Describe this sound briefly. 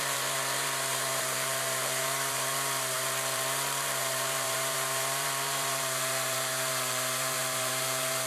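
Partner two-stroke chainsaw running at high revs while cutting slots down into an upright log, its pitch dipping briefly several times.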